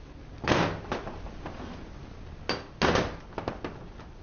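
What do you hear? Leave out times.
Handmade hard candy being cut and handled: scattered sharp clicks and clinks.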